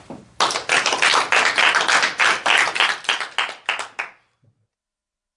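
Audience applauding, starting about half a second in and lasting about four seconds, then cut off abruptly.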